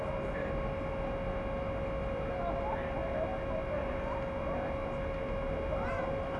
Auckland, New Zealand - Bungy Rocket Shoot
A couple of film school classmates on a ride that's beside the Sky City Tower in Auckland.